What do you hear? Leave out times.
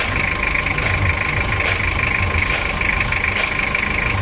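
Toyota 2L-series diesel engine idling steadily after a top overhaul, in which its overheated, cracked cylinder head was replaced.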